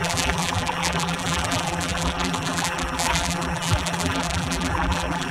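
Steady outdoor rushing ambience, an even hiss over a low, unsteady rumble, with no distinct events.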